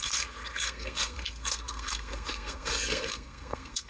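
A person biting and chewing slices of raw, unripe green mango, the firm flesh giving crisp, wet crunches about twice a second close to the microphone.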